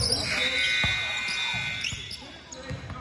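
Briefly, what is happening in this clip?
A basketball dribbled and bouncing on a hardwood gym floor during play, with indistinct voices of players and onlookers.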